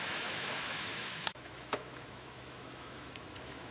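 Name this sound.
outdoor ambience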